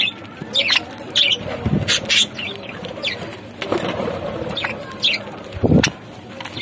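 A flock of budgerigars chirping in short, sharp calls, a dozen or so, at irregular intervals. There is one dull bump about six seconds in.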